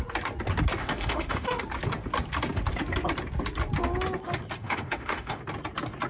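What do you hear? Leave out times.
Chickens making soft, short clucks, with many quick sharp taps and clicks among them.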